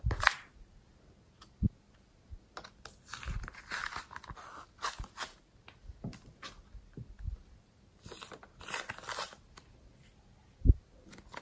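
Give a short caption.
Foam clay being pried out of a plastic tray and handled: irregular soft tearing and crackling, with a few sharp taps on plastic.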